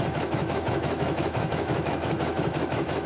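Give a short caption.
CNY E900 computerized embroidery machine stitching out a design: a rapid, even clatter of stitches at a steady fast rate as the embroidery unit moves the hoop.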